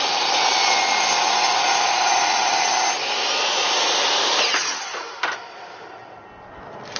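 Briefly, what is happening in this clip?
Powered miter saw cutting through a round wooden post in two long passes, its whine dropping in pitch as the blade works through the wood. Light knocks of the post being handled come before the cuts and a few clicks after them.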